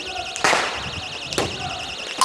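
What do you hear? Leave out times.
Tear-gas grenades going off.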